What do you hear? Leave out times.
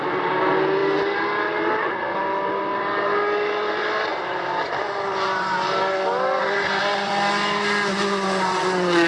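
Hyundai i20 Coupe WRC rally car's turbocharged 1.6-litre four-cylinder engine at full effort, the note rising and dropping again and again through hard acceleration and gear changes, in several short passes cut one after another.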